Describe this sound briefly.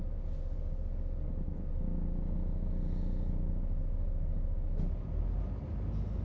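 Bus engine and cabin noise heard from inside the moving bus.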